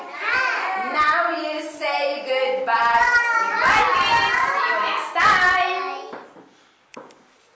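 A group of young children singing together. The singing ends about six seconds in and it goes quiet, apart from a faint tap.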